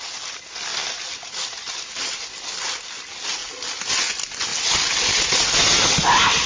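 Dry leaf litter rustling and crackling as a gorilla moves close past the camera trap, over a steady hiss, growing loudest about five to six seconds in.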